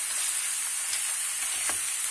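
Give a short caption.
Minced beef sizzling in a pan of onions fried in butter, with irregular scrapes and taps of a wooden spoon as the meat is broken up and stirred.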